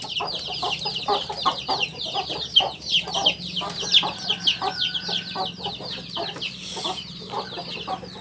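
Many chicks peeping rapidly and continuously in short falling chirps, with a hen clucking underneath.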